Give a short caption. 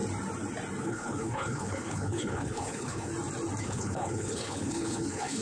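Chopped garlic and onion sizzling in hot oil in a frying pan.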